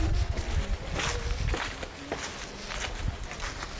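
Footsteps on grass strewn with dry fallen leaves: several steps about half a second apart, each with a light crackle of leaves.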